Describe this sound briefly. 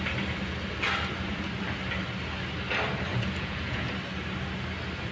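Kobelco hydraulic excavator's diesel engine running at a steady drone while it digs, with sharp clanks from the bucket working rocky ground.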